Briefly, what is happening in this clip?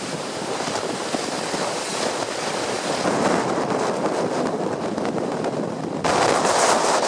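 Föhn storm wind blowing hard against the microphone, with lake waves breaking and surging on the shore.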